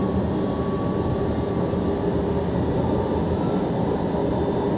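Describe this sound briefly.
MRT-3 light rail train running along the track, heard from inside the car: a steady, continuous rumble of wheels on rail, with faint whining tones that step up and down in pitch now and then.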